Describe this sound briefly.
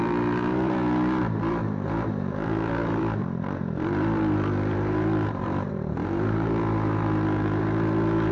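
Small 110 cc four-stroke quad engine running hard under load, its revs dipping several times as the throttle is eased and picked up again.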